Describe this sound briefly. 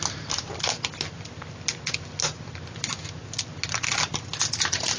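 A hockey card pack's wrapper being crinkled and torn open, with cards handled and slid apart.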